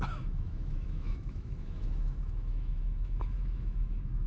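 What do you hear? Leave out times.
A car driving, heard from inside the cabin: a steady low road and engine rumble, with scattered clicks and knocks from the interior.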